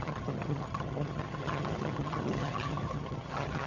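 Wind buffeting the camera microphone while skis slide over packed snow on a downhill run, with short scrapes of the edges. Near the end the hiss of the skis grows louder as a turn begins.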